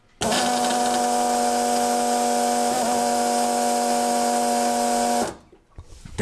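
AEM 50-1005 inline high-pressure EFI fuel pump (400 lph) running: a loud, steady electric whine with a hum under it, switching on about half a second in and cutting off suddenly about five seconds later.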